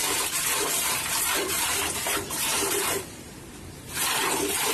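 Buffalo being milked by hand: rhythmic hissing squirts of milk into a pail, about three a second, pausing for most of a second past the middle.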